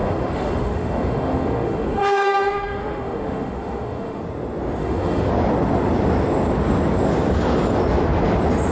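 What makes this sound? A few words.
subway train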